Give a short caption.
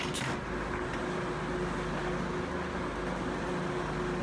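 Filter press plate being shaken up and down by a pneumatic plate-shaking device to knock the filter cake loose.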